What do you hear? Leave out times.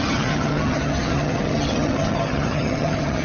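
Freight train wagons rolling past on the rails.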